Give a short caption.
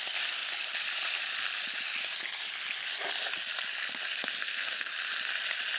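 Bacon-stuffed brook trout frying in cast iron skillets over a campfire, a steady sizzle. A few sharp clicks come through it as metal tongs turn the fish in the pan.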